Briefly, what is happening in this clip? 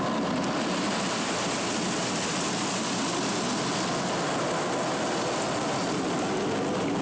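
Automatic car wash heard from inside the car's cabin: a steady rush of water spray and machinery on the body.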